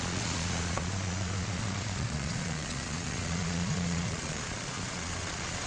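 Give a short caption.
Bugatti Veyron 16.4's quad-turbocharged W16 engine running at low speed as the car pulls past and away.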